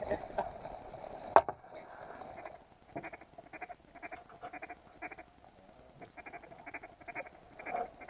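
A sharp click about one and a half seconds in, then two strings of short duck quacks, about three a second, with a brief pause between them.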